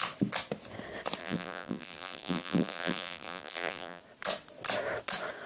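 Hands squishing and kneading a runny, sticky fluffy slime made with glue, nail polish and a little shaving foam, giving irregular wet pops and clicks, a few per second, as the fingers press into it and pull away.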